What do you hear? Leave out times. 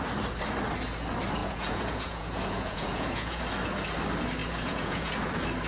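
Oliver small square baler running off a tractor's power take-off at slow speed, knocking in an even rhythm over the steady tractor engine as it packs loose hay.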